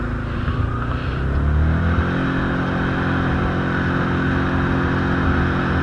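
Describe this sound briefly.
ATV engine speeding up.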